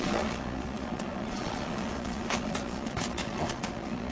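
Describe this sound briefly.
Small stick campfire burning, with a few loud, sharp cracks standing out over a steady low rush of river water.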